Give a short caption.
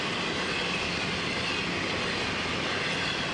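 Freight train cars rolling past: steady rumble and clatter of steel wheels on rail, with a faint wavering high-pitched wheel squeal over it for much of the time.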